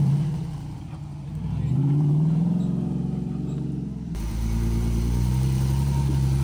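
Off-road Jeep Wrangler engine revving up and down twice as it crawls over rocks, then, from about halfway, a second Jeep's engine running steadily under load while climbing a rock ledge.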